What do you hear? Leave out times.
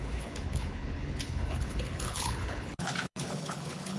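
Popcorn being chewed and crunched by mouth, with many small crisp crackles as mouthfuls are bitten and chewed.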